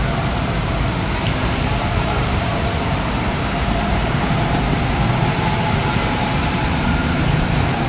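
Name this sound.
vehicle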